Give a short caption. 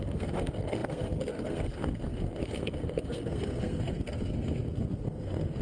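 Wind rushing over the microphone and the rattle of a mountain bike riding fast down a rough, stony dirt trail, steady and loud with small knocks from the bike.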